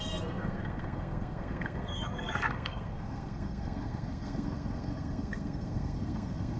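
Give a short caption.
Steady low rumble of riding a two-wheeler through city traffic: engine, road and wind noise.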